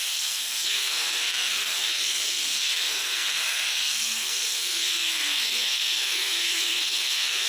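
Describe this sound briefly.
A continuous hiss that swells and eases in waves, with a few short sharp clicks.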